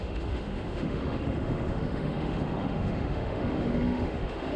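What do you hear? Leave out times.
Steady rumble of street traffic and rolling, wind-buffeted riding noise heard while following a fixed-gear racer through city streets.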